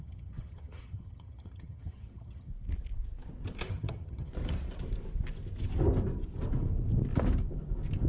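Chicken-wire pen gate or fencing rattling and knocking as it is handled, with many sharp clicks and clatters from about two and a half seconds in. Under it runs a low rumble of wind on the microphone that grows louder.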